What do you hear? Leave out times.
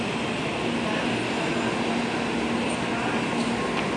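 N700-series Shinkansen pulling out of the station and gathering speed past the platform: a steady run of traction-motor hum and wheel and rolling noise.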